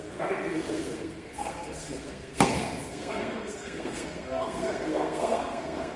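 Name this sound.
karate gi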